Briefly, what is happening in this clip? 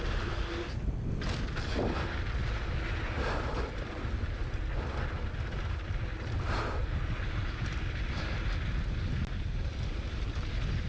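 Wind buffeting a camera microphone on a fast mountain-bike descent, a steady low rumble, with the tyres running over a beat-up, rocky dirt trail and frequent short knocks and rattles from the bumps.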